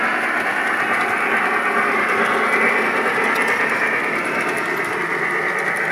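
O gauge model freight train of hopper cars rolling along the track: a steady rumble and whir of wheels and motor, easing off slightly near the end.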